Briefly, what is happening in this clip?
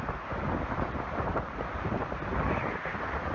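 Strong gusting storm wind buffeting the microphone: a loud, uneven rumble that swells and drops from one gust to the next.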